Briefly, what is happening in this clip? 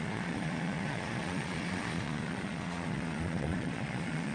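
Open-top freight wagons of a long freight train rolling past at close range: a loud, steady rumble and clatter of steel wheels on the rails.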